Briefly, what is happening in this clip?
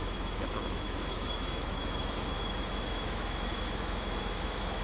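City street traffic: a steady low rumble of passing vehicles with tyre hiss on wet roads.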